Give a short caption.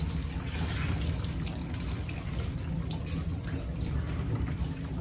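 Water running from a grooming hose and splashing over a lathered dog's coat into a stainless-steel tub as the shampoo is rinsed out. The flow is steady.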